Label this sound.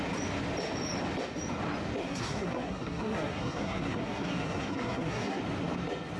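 train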